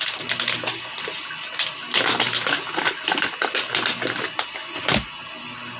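Plastic bait packaging crinkling and crackling in the hands as a pack of soft plastic crawfish baits is opened: a run of irregular crackles and clicks that ends with one sharper snap about four and a half seconds in.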